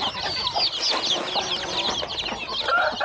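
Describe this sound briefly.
A brood of young chicks peeping constantly in a dense, high-pitched chorus.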